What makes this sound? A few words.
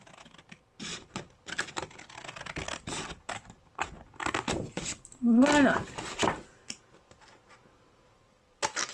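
scissors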